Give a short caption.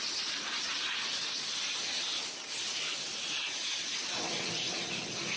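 A hand-held hose jetting with a loud, steady hiss that swells and dips in strength.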